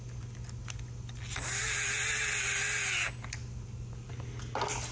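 Cordless drill spinning in a bolt on a locking hub's cover, the motor whirring for about a second and a half, starting about one and a half seconds in and stopping abruptly. A few light clicks follow.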